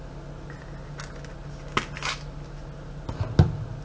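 Garlic powder shaker being handled and shaken over a container of raw chicken wings: a few light clicks and a short rattle near the middle, then a dull thump a little before the end, the loudest sound. A steady low hum sits underneath.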